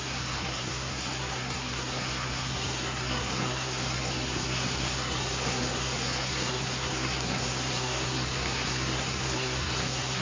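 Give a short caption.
Honda gas engine running steadily at idle.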